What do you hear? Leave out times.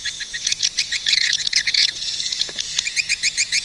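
Recorded swiftlet calls: a dense, continuous twittering of rapid chirps, the lure call played in swiftlet houses to draw swiftlets in to roost and nest.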